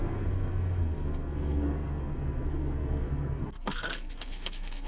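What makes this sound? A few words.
van engine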